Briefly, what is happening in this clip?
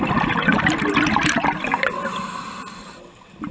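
Scuba diver breathing through a regulator underwater: loud bubbling exhaust bubbles on each exhale alternate with the quieter hiss of the regulator on each inhale, about five breaths.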